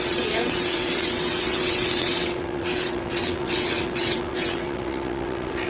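Aerosol spray can spraying: one long continuous spray of about two and a half seconds, then five short sprays in quick succession.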